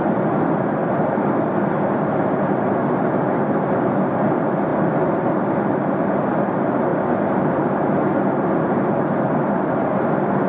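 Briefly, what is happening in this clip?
Steady cabin noise of a JAL jet airliner at cruising altitude, about 12,000 m: an even, unbroken rush of airflow and engine noise heard from inside the passenger cabin.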